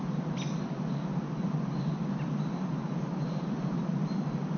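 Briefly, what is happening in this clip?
Evening outdoor ambience: a steady low hiss with faint, scattered short chirps of small animals.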